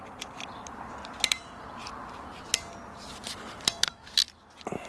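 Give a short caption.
Irregular sharp clicks and snaps from a hand crimping tool being worked as its dies are swapped.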